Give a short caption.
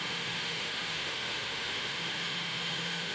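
Band sawmill running steadily, a constant machine hum under a steady high-pitched whine from the blade as the log is fed through.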